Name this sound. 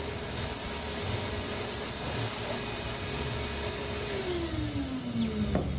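vacuum table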